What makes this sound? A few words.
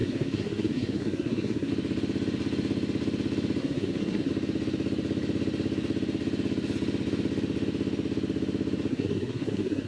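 motorcycle engine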